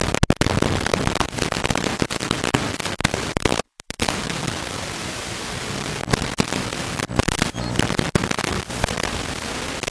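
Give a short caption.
Static from an analog FPV video receiver's audio channel.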